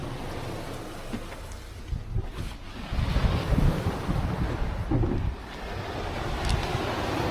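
Wind blowing across the microphone, with gusty low buffeting that picks up about two and a half seconds in and eases a few seconds later.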